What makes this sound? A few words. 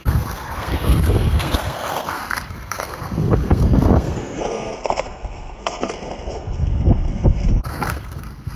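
skateboard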